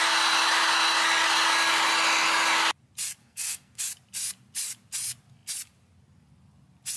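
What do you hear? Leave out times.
Spray paint hissing from the nozzle.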